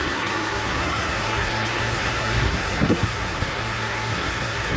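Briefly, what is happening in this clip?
Car engine idling steadily while it jump-charges a dead semi truck's batteries through jumper cables.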